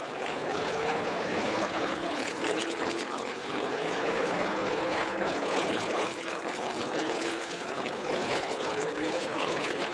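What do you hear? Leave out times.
Several race cars' engines accelerating out of a tight corner one after another. Their pitch climbs again and again, and the cars overlap into a continuous loud drone.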